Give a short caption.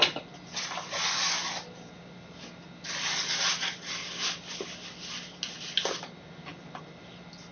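Small electric air pump of an automatic blood pressure cuff monitor running with a steady hum.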